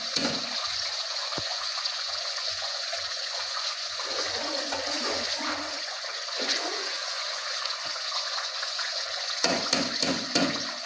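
Chicken karahi cooking in a steel pot over a gas burner: a steady hiss, with a metal spoon scraping and knocking against the pot as it is stirred.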